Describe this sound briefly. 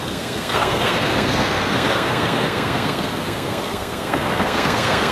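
Ocean surf washing onto a sandy beach.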